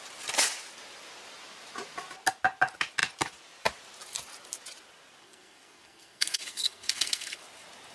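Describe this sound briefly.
Hands working soil and wet clay: scattered scrapes, taps and rustles.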